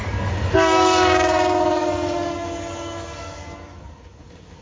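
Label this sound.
freight train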